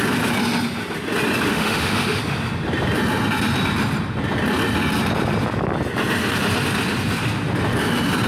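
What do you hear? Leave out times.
Double-stack intermodal container train rolling past: the steel wheels of the well cars clack rhythmically over the rail joints over a steady, loud rumble.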